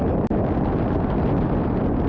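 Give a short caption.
Wind buffeting the microphone of a camera mounted on a fire engine's front bumper at highway speed, mixed with tyre and spray noise off the wet road: a loud, steady rush.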